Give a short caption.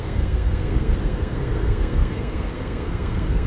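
Wind buffeting the microphone: an uneven low rumble that swells and dips throughout.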